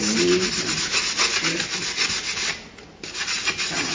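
Fine sanding sponge rubbed in quick back-and-forth strokes over the edges of a chalk-painted cigar box, wearing the paint through at the corners to distress it. The strokes pause briefly about three seconds in, then resume more lightly.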